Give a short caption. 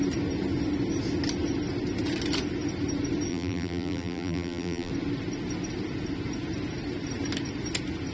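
Cabin noise inside a Boeing 787-8 rolling out on the runway just after landing: a steady low rumble of engines and wheels, with spoilers deployed, that slowly gets quieter as the aircraft slows.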